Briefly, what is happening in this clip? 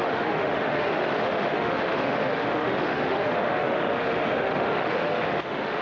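Ballpark crowd noise.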